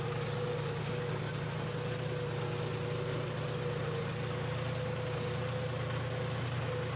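John Deere tractor engine running steadily under load as the tractor drives through a flooded paddy field, heard close up from the seat, with the front wheels churning through muddy water.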